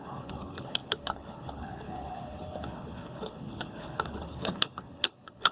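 Irregular light clicks and taps of a metal piston sleeve being turned and pressed by hand into the cylinder bore of a Comet APS 41 diaphragm pump, with a run of sharper clicks from about three and a half seconds in as it is seated.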